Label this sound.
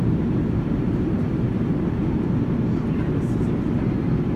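airliner cabin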